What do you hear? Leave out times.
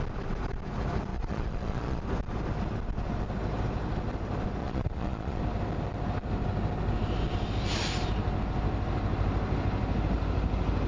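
Heavy potato-harvest machinery running steadily: a tractor's diesel engine and the rattling conveyors of a Dewulf potato field loader.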